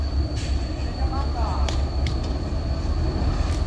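Low, steady rumble of a diesel truck engine idling at a distance, with a thin steady high whine over it.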